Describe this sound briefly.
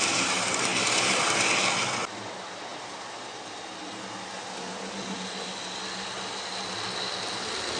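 Electric model trains running on the layout's track.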